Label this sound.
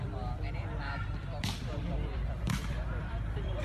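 volleyball hit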